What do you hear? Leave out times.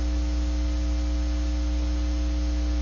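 Steady electrical hum made of a low drone with several higher tones, unchanging throughout: mains hum on the meeting-room audio feed.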